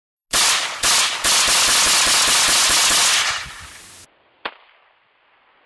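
AR-15 rifle firing a rapid string of shots that run together for about three seconds, loud enough to overload the recording. One more sharp crack follows about a second later.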